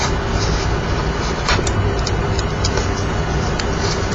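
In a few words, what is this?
craft knife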